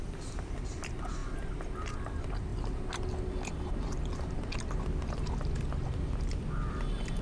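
People eating biryani: chewing with scattered small clicks and scrapes over a steady low rumble.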